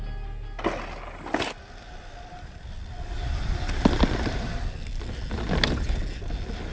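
Downhill mountain bike ridden over rough trail, heard from a camera on the bike or rider: tyres rumbling and scraping over dirt and rock with wind noise, and a few sharp knocks and clatters from hits on the trail, about a second in, at a second and a half, twice around four seconds and again near six.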